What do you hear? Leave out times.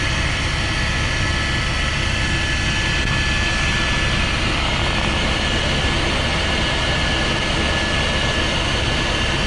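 Helicopter cabin noise in flight: the turbine engine runs with a steady high whine over a constant low rumble from the engine and rotor.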